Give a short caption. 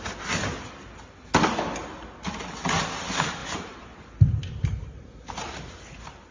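Foam and plastic packaging being rustled and pulled off a bicycle frame, with knocks and clicks of parts handled and set down on the floor.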